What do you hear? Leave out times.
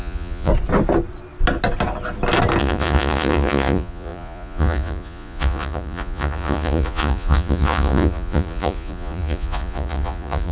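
Clicking, rattling and knocking of metal roof-box mounting hardware as nuts and clamp plates are fitted and tightened inside the plastic box.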